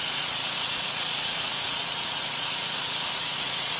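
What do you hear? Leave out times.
Troy-Bilt 2200 psi pressure washer with an oscillating tip spraying a concrete sidewalk: a steady, loud hiss of high-pressure water, with the machine's engine running faintly underneath.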